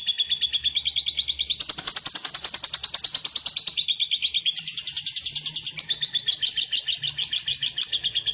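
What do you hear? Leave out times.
Lovebird singing a long ngekek.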